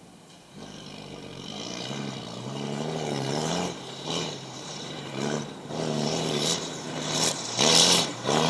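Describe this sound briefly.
Rally truck's diesel engine working hard, its pitch rising and falling with throttle and gear changes as it approaches.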